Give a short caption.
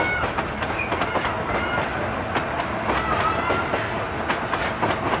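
Loaded freight train rolling past, its wagon wheels clacking over the rail joints in a rapid irregular series over a steady rumble.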